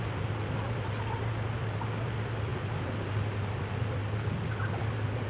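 A steady low hum under an even background hiss, unchanging throughout, with a few faint, brief high sounds about four and a half seconds in.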